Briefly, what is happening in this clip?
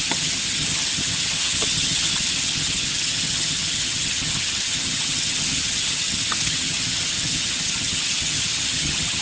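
Steady hiss of rain falling.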